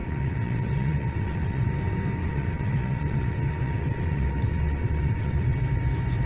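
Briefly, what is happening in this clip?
MD-88's twin Pratt & Whitney JT8D engines at taxi power, heard inside the cabin.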